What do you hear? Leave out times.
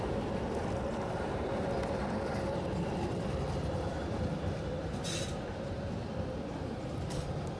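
Düwag GT8 articulated tram approaching and passing close by, its wheels and running gear rumbling on the rails.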